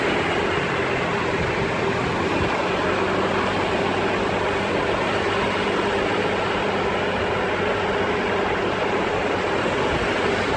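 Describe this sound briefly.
Steady engine and road noise from a moving vehicle travelling along a city street, an even drone with a low engine hum under it.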